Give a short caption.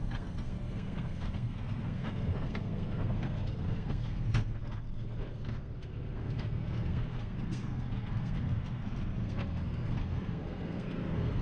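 Valtra T182 tractor's six-cylinder diesel engine running steadily under way, heard from inside the cab, with scattered rattles and knocks as the tractor drives over rough field ground.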